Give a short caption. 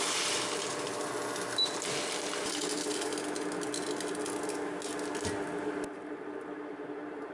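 Light clinks of a spoon against a glass bowl as flour is mixed into cabbage.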